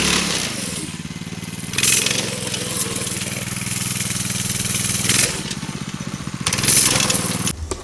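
Small gas engine of a remote-controlled go-kart running as the kart drives. Its speed falls about half a second in and it runs steadily, with two short louder bursts, then the sound stops abruptly near the end.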